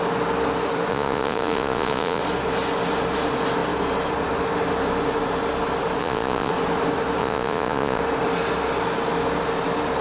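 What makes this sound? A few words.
airbrush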